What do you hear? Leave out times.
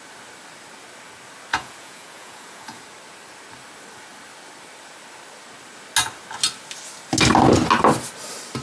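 Metal hand tools and a diecast model car body clinking and knocking together as they are handled. A single click comes first.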